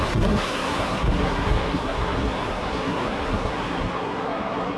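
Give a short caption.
Storm waves hitting a ferry's open car deck.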